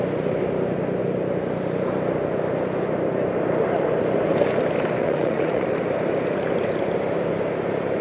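Sea surf washing up a flat sand beach: a steady rush of breaking waves and foam, with a faint low steady hum underneath.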